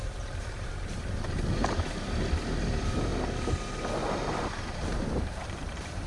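Motorcycle riding along a dirt road: the engine runs steadily under a low rumble, with wind noise on the microphone.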